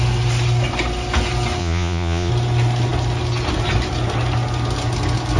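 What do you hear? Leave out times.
Chain-drive garage door opener raising the sectional door: a steady motor hum with light clicks from the chain and rollers.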